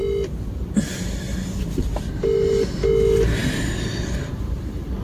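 Mobile phone ringback tone heard by the caller: pairs of short, low beeps repeating about every three seconds, the call ringing unanswered.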